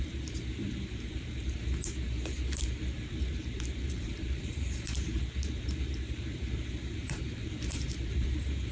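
Xuron flush cutters snipping and working silver-plated copper wire: a handful of faint, sharp clicks, spaced irregularly, over a low steady hum.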